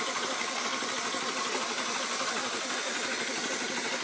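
A small engine running steadily at an even speed, with a steady hiss over it.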